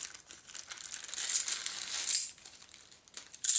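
Clear plastic bag crinkling as it is handled and unwrapped from a stack of silver half dollars, in irregular spells, the second near the end.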